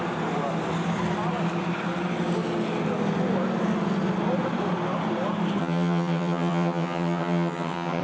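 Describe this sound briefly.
A pack of four-cylinder Mini Stock race cars running together around a short paved oval at racing speed, making a continuous, layered engine drone that wavers slightly as they lap.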